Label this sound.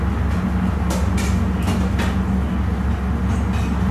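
cooking pan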